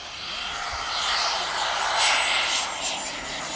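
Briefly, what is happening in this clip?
Radio-controlled model jet on its landing approach, a thin high engine whine falling slowly in pitch over a steady rushing noise as it comes down to the runway.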